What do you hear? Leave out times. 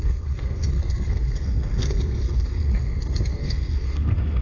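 Bicycle rolling over a gravel driveway with a heavy low rumble from wind and vibration on the bike-mounted action camera, and scattered clicks and rattles from the tyres on loose gravel.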